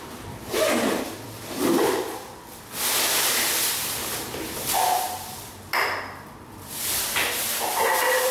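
A backpack being unpacked: a plastic bag of toiletries rustling and crinkling in several bursts, with a sharp knock about five and a half seconds in and small clinks as cans are set down on a sink.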